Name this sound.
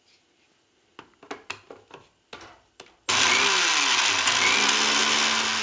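mixer grinder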